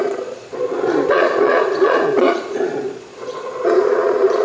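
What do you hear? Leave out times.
Howler monkeys howling.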